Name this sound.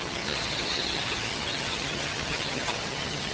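outdoor ambience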